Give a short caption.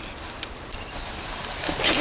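A cast with a spinning rod and reel: a sharp swish as the rod whips forward and line hisses off the reel's spool, falling in pitch as the spinner flies out.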